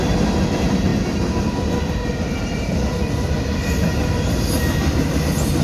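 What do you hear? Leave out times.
Freight cars of a Union Pacific manifest train rolling steadily past, their steel wheels running on the rails.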